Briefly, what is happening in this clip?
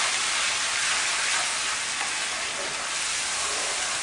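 Sliced onions with ginger-cumin paste and turmeric sizzling in hot oil in a non-stick kadai while being stirred with a wooden spatula.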